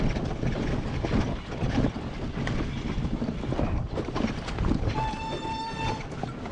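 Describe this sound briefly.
Honda CR500's single-cylinder two-stroke engine running at low revs, with knocks and rattles as the bike works over a rocky trail and wind on the microphone.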